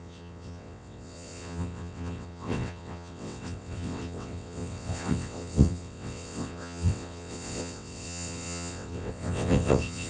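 Knocks and thumps in a small aluminium boat as a fish is handled, with two louder thumps around the middle. A steady high buzz starts about half a second in and stops near the end.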